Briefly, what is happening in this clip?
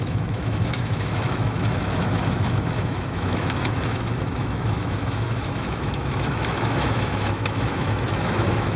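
Large hail and rain hitting a car's roof and windshield, heard from inside the cabin while driving, over steady engine and road noise. A few sharp clicks stand out of the steady noise.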